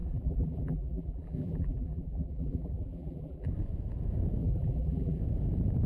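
Airflow of a paraglider in flight buffeting the camera's microphone: a loud, gusting low rumble that swells near the end.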